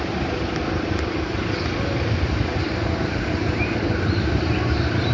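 Distant diesel locomotive approaching, a low rumble slowly growing louder under wind noise on the microphone. A few short bird chirps come in over the second half.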